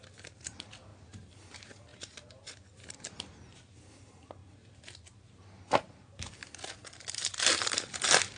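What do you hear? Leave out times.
A foil trading-card pack being handled and torn open: soft rustles and clicks of cards being shuffled, one sharp click.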